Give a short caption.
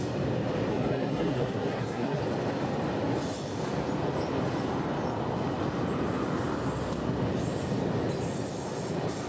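Freight train hauled by an Italian E.652 electric locomotive running past, its long rake of covered sliding-wall wagons rolling by with a steady rumble and clickety-clack of wheels over the rails.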